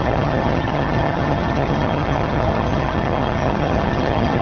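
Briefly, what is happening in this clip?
Diesel locomotive engine running steadily, a constant low rumble with a faint steady whine above it.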